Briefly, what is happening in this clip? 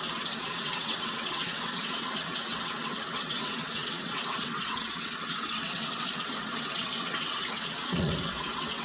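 Bathroom tap running steadily into the sink.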